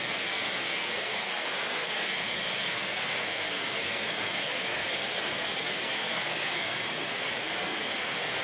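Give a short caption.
Heavy rain pouring down in a torrential downpour, a dense, steady rush.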